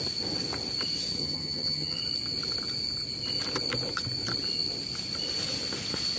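Night insects in forest undergrowth, a steady high-pitched chorus of crickets or katydids, with two faint clicks about three and a half seconds in.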